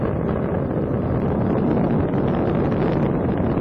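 Space Shuttle Endeavour's twin solid rocket boosters and three main engines during ascent, heard as a steady, even rumble of rocket exhaust noise.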